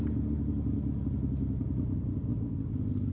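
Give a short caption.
2020 Suzuki Hayabusa's inline-four engine heard from the rider's seat during a low-speed ride. It climbs in pitch.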